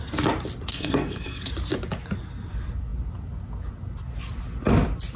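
Plastic handling sounds from the Tupperware Urban Max portable blender as its blending base is twisted off the cup: a few faint clicks, then two sharper plastic knocks near the end as the base is set down on the stone counter.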